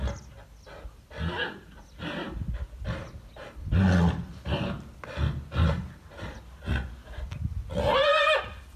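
Purebred Spanish horses, a chestnut stallion and grey fillies meeting over a wall: a run of short grunts and snorts, a deeper one about three and a half seconds in, then near the end one loud, wavering high squeal as the stallion rears up against the wall.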